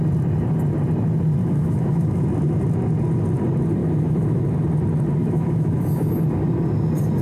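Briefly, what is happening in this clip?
Steady, even drone of an Airbus A350 cabin at cruise, engine and airflow noise heard from a window seat, heaviest in the low range.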